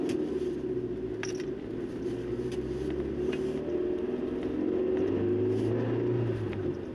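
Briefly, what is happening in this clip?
Vehicle engine running as it drives along a forest road, its pitch rising and falling with the throttle, with scattered sharp clicks and rattles.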